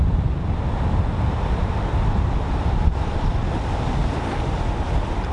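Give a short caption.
Surf washing up a sandy beach.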